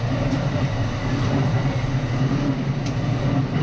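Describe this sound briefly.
Electric commuter train running at speed, heard from inside the carriage.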